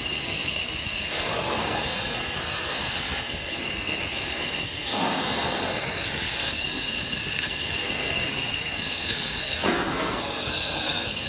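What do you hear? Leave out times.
Steady jet noise inside an F-16 fighter's cockpit in flight.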